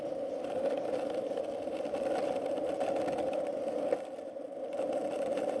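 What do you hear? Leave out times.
Sector 9 skateboard wheels rolling over rough, cracked asphalt: a steady rolling rumble with scattered clicks as the wheels cross cracks. The sound dips briefly a few times.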